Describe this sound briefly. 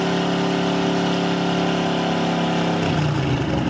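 Engines running and being revved in a string of short clips, their pitch swinging up and down several times.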